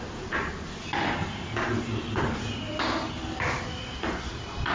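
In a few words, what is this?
footsteps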